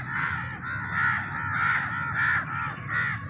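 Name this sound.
crow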